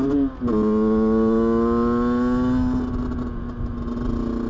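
Rieju 50cc two-stroke moped engine under way: the revs climb sharply, drop briefly about half a second in, then hold high and rise slowly before levelling off. The carburettor has just been rejetted to a 120 main jet.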